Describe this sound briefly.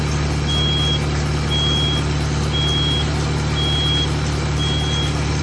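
Heavy truck engines from a concrete mixer truck and trailer concrete pump running at a steady low rumble.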